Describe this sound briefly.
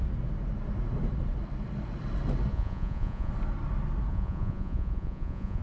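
Car driving along a multi-lane city road: a steady low engine and tyre rumble, with faint higher sounds from the surrounding traffic now and then.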